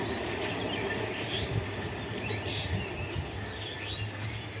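Small birds chirping in short scattered calls over a steady low rumble.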